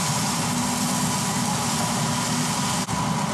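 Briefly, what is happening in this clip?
Steady whir and hum of a kitchen range hood fan over fried rice sizzling in a wok on a gas burner, with the spatula turning the rice.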